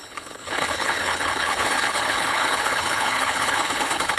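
Hammer drill with a large masonry bit boring into a stone wall to enlarge a hole. It starts up under a second in and then runs steadily with a fast hammering rattle.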